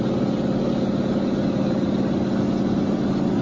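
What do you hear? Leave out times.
Diesel engine of an XCMG XDA40 articulated dump truck running steadily as the loaded truck crawls through deep mud.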